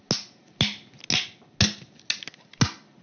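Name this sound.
LEGO bricks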